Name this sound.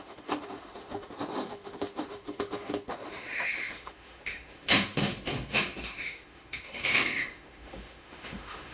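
utility knife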